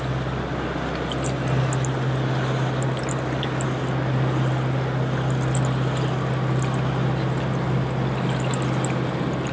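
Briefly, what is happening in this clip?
Seawater sloshing and lapping against the rocks of a jetty, over a steady low hum, with scattered light ticks.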